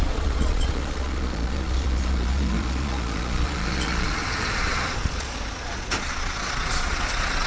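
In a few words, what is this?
vehicle engine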